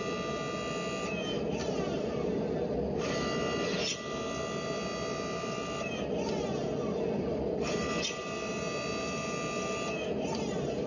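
Mini 5-ton log splitter converted to a forging press, its electric motor and hydraulic pump running, with a whine that comes and goes as the ram cycles. A sharp clunk comes about three and a half seconds in and again about seven and a half seconds in.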